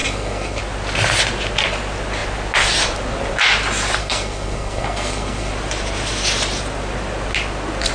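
Hushed hall with a scatter of short, faint clicks and ticks, about eight of them at uneven intervals, the loudest about three and a half seconds in.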